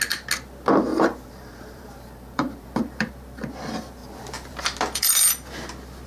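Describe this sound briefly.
Irregular metallic clicks, clacks and light rattles of a Mossberg Maverick 88 pump shotgun's trigger assembly and receiver being handled as the trigger group is worked into place, its small parts slipping out of position.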